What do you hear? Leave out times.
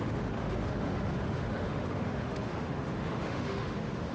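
Steady rushing noise of floodwater, with wind on the microphone.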